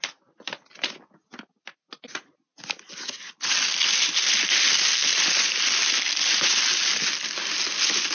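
Plastic bubble wrap crinkling and rustling as hands pull it out of a cardboard box. There are a few scattered crackles at first, then continuous crinkling from about three and a half seconds in.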